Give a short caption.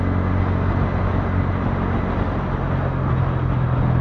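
Bajaj Pulsar N160's single-cylinder engine running while riding at road speed, with wind and road noise.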